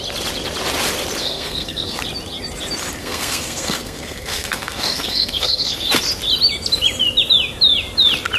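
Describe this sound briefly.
Footsteps on dry fallen leaves in a forest.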